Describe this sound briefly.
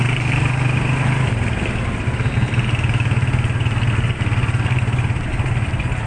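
Motorcycle engine of a tricycle (motorcycle with sidecar) running steadily under way, heard from the sidecar with road noise.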